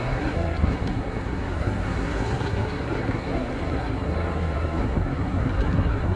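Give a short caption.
Motorcycle engine running under way with road and wind noise.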